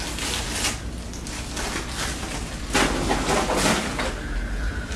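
Handling noise from a potted plant in a small plastic nursery pot being turned over in the hands: soft rustles and light plastic scrapes, loudest about three seconds in.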